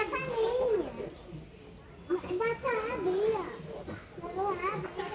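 A young child talking in a high voice, in three short stretches with pauses between.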